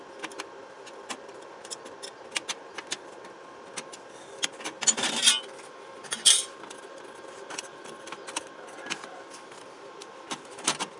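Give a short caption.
Steel rule and scriber clinking and scratching against flat steel bars on a steel workbench as lines are marked: scattered light taps and short scrapes, over a faint steady hum.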